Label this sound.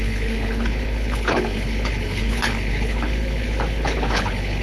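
excavator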